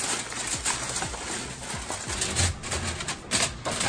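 Aluminium foil crinkling and rustling as foil-covered disposable aluminium pans are handled and pushed onto an oven rack, with scattered light clicks and knocks.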